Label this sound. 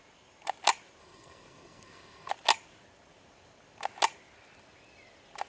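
camera shutter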